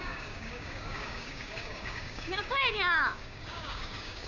Fu Jia St., Shanghai - in the old streets
Walking in the old streets and the voice of the market, Walking through the streets in traditional markets, Binaural recording, Zoom H6+ Soundman OKM II